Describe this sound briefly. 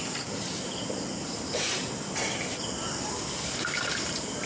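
Liquid trickling and dripping.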